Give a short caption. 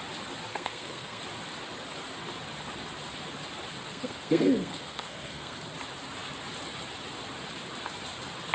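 Steady hiss of rain falling.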